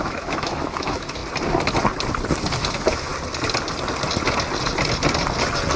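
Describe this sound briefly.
Homemade electric Honda CR dirt bike rolling down a forest trail: tyres running over leaf litter and dirt.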